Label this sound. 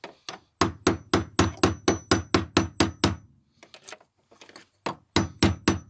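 hammer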